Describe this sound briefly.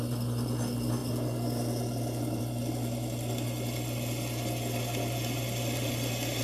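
Homemade drill press driven by a washing-machine motor, running steadily while an 8 mm bit drills through a 5 mm iron plate.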